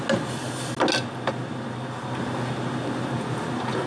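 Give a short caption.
A spoon and plastic drink containers being handled, giving a few sharp knocks and clicks.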